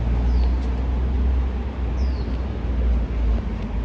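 Low rumble of street traffic that eases off about three and a half seconds in, with two short falling bird chirps, one about half a second in and one about two seconds in.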